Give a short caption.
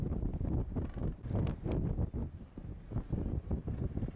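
Gentoo penguins braying.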